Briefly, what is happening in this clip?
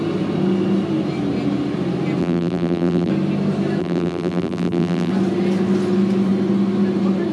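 Diesel engine of a 2007 Orion VII city bus heard from inside the passenger cabin.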